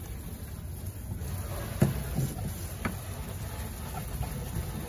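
Tap water spraying from a sink faucet onto an opossum carcass being rinsed in a utility sink, a steady hiss. There is a sharp knock about two seconds in and a couple of lighter ones about a second later.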